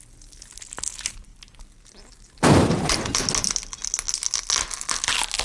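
An iPhone being crushed in a bench vise: after a quiet start with a few faint ticks, its glass screen and metal frame give way about two and a half seconds in, in a loud, rapid run of sharp cracks and crunches that lasts to the end. The phone breaks rather than bending.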